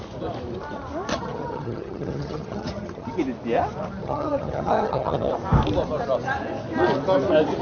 Soundscapes > Urban
Description of Sound This recording captures the bustling ambient soundscape of a flea market in Wallonia. The sound is a dense tapestry of fragmented conversations in French, laughter, and the general murmur of a crowd. It is punctuated by specific, distinct sounds such as a person coughing, a dog's loud breathing, and the background clatter of everyday market activities, creating a vivid sense of a busy, lived-in space. Macro This is an ambient recording of a flea market in Wallonia. Meso The sound is characterized by the hustle and bustle of a crowd, with a constant low murmur of many conversations. Specific events include fragments of human conversation, people bargaining with vendors, and the occasional distinct sound like a person coughing or a dog breathing loudly. Micro The soundscape is a complex mix of overlapping human voices, with some words intelligible and others blending into a steady low-frequency hum.
ambience, people, wallonia, fleamarket, atmosphere, ambient